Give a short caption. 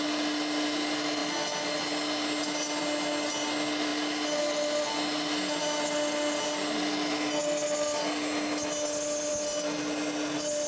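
CNC milling machine cutting metal with a small end mill.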